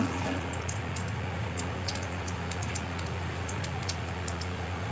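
Mustard seeds crackling in hot oil in a frying pan: scattered sharp pops over a steady sizzle, the tempering stage once the oil is hot. A steady low hum sits beneath.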